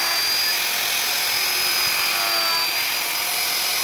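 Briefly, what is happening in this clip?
Electric wood router with a straight bit cutting into wood, its motor running with a high whine over a steady hiss. The pitch wavers up and down as the router is guided through the cut.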